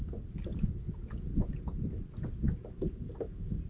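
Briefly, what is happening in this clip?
Small waves lapping and slapping against a bass boat's hull under a faint steady hum.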